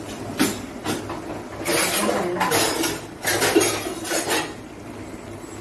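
Metal spoon clinking and scraping against steel utensils: two short clinks, then louder clattering twice. Underneath, a low steady sizzle of tomato, onion and garlic frying in oil in a steel kadai.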